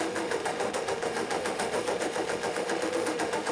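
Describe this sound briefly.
Reads Z233 electric sewing machine running at speed.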